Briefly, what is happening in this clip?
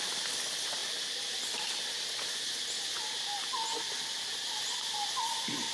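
Forest ambience: a steady high drone of insects.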